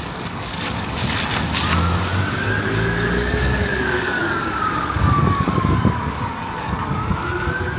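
Emergency vehicle siren wailing in a slow rise and fall of pitch over the rumble of city street traffic. The sound cuts off suddenly near the end.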